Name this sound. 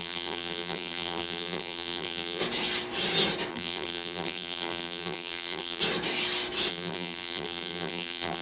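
sharpening stone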